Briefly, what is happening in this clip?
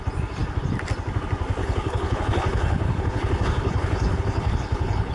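Motorcycle engine running steadily with a rapid, even putter, growing somewhat louder.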